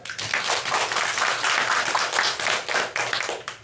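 Audience clapping, starting a moment in and dying away shortly before the end.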